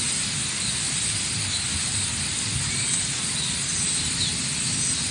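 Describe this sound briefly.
Steady outdoor background: a low rumble with a high hiss and a faint steady high-pitched tone.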